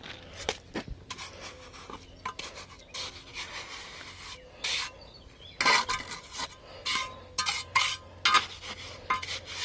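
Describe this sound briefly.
Steel mason's trowel scraping and spreading mortar and tapping on concrete blocks: an irregular run of scrapes and sharp clicks and knocks.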